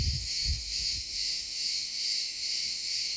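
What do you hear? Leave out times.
Insects chirring steadily in a high, finely pulsing drone.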